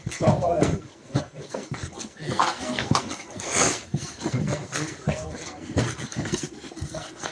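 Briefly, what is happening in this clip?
Indistinct talking with a dog barking, and scattered short knocks.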